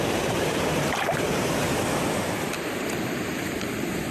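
Shallow stream water running steadily, with one brief splash about a second in. After about three seconds the water sound softens and a few faint taps are heard.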